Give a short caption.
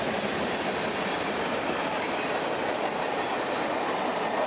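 Freight cars, covered hoppers and boxcars, rolling past at steady speed: a continuous rumble of steel wheels on rail with rhythmic clickety-clack as the wheelsets pass over the rail, and a faint high wheel squeal at times.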